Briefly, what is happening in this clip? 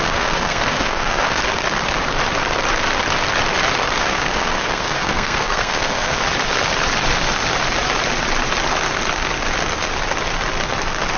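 Heavy rain falling steadily: an even hiss with many small drop ticks.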